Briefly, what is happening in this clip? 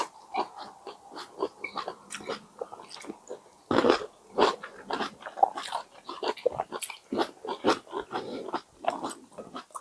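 Two people biting into and chewing brioche bun sandwiches of ham, egg, cheese and lettuce, picked up close on clip-on mics. It is an irregular run of soft crunches and mouth sounds.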